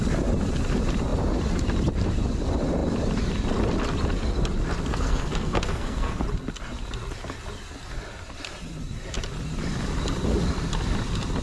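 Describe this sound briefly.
Mountain bike descending a dirt trail: tyres rolling and skittering over dirt and rocks, the bike rattling over bumps, with wind rushing on the body-mounted camera's microphone.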